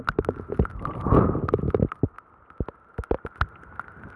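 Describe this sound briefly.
Night thunderstorm heard through a sock-wrapped phone tied to a window: gusts of wind buffet the microphone in rumbling bursts, with dense crackling hits of rain.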